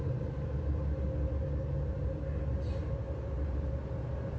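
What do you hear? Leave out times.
Berlin S-Bahn class 485 electric multiple unit running, heard from inside the passenger car.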